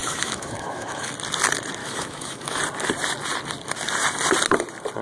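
Plastic packaging crinkling as a shrink-wrapped roll of ball bearings is unwrapped by hand, with two sharp clicks near the end.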